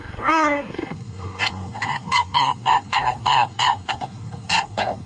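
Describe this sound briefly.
A spotted wild cat gives a few drawn-out, meow-like calls that rise and fall in pitch.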